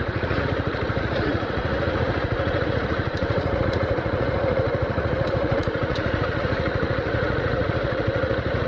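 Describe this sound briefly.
Yamaha Factor 150's single-cylinder four-stroke engine idling steadily.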